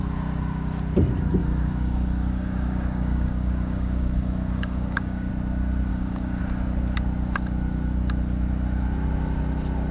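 A few faint, sharp metal clicks and a soft knock as an M&P 15 rifle's charging handle and bolt carrier are worked in and out of the upper receiver during a bolt swap. Underneath is a steady low engine-like hum.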